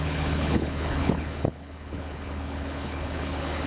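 City street noise: a steady low hum and haze of traffic with wind on the microphone, a few light knocks, and a brief drop in level a little before halfway.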